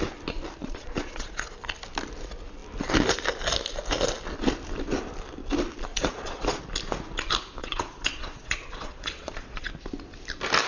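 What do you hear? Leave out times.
Close-miked crunching and chewing of crisp Balaji snacks, with a dense run of crisp bites and crunches.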